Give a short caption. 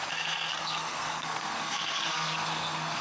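Cashmere kid goats bleating now and then in high voices.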